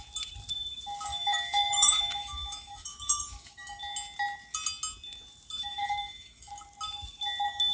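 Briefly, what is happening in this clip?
Small metal bell on a browsing goat, clinking irregularly as the animal moves its head to feed.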